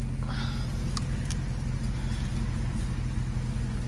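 Car engine idling, a steady low hum heard from inside the cabin, with a couple of light clicks a little over a second in.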